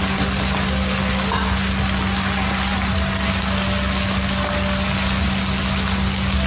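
Chicken pieces, onions and ginger-garlic paste sizzling in hot oil in a nonstick karahi, with a wooden spatula stirring and scraping through them.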